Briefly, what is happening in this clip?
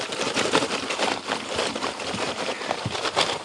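Plastic jerry can and buckets being handled, with scattered knocks and scrapes.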